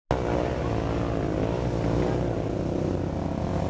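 ATV (quad) engines running, with a steady low drone whose pitch wavers up and down as the throttle is worked.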